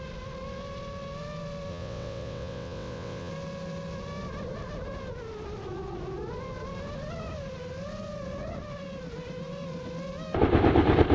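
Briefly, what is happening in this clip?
Kaman K-MAX helicopter's rotors beating loudly and rapidly overhead as it hovers and lifts a crushed car on a long sling line.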